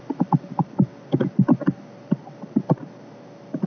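Rapid, irregular run of short taps and clicks close to the microphone, about five a second, some of them sharp and loud.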